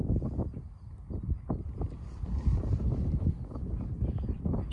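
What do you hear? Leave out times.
Dog-training whistle blown in short, shrill blasts to signal a retriever running a land blind.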